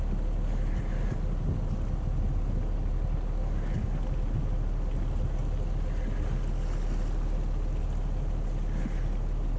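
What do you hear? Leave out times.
Wind rumbling on the microphone over a steady low hum from the fishing boat.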